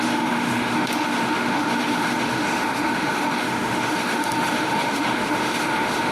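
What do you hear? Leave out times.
Steady background hum with a few light clicks.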